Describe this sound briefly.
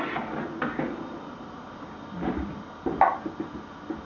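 Stirring in a large stainless steel stockpot of hot soapy liquid, with irregular knocks and scrapes of the stirring utensil against the pot's sides, as soda crystals are stirred in to dissolve.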